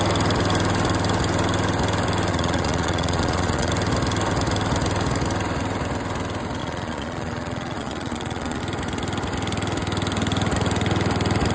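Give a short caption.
Tecumseh AQ148 single-cylinder petrol engine on a cylinder lawn mower running steadily.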